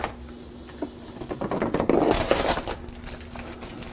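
Plastic wrap crinkling as it is peeled off a tray of thinly sliced beef, in a rustly stretch of about a second near the middle, after a brief clatter at the very start.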